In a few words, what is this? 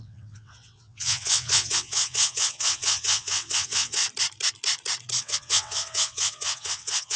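spray bottle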